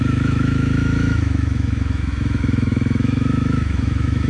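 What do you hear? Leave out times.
Honda CRF250 Rally's single-cylinder engine running under load on a dirt hill climb, its pitch stepping up and down a few times with throttle and gear changes.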